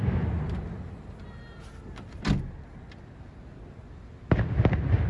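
Fireworks shells bursting: a heavy boom at the start that rumbles away over about a second, a single sharp bang about two seconds in, and another boom near the end with a quick run of reports.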